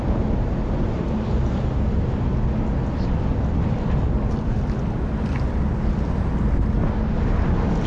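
Wind buffeting the microphone: a steady low rumble of gusting wind, with faint water sounds.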